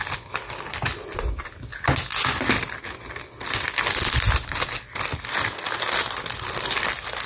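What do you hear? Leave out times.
Plastic pet-food bags crinkling and rustling as they are handled, in irregular bursts.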